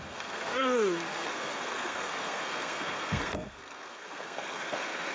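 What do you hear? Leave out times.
Shallow river water rushing over rocks in a riffle around a kayak's bow, a steady hiss.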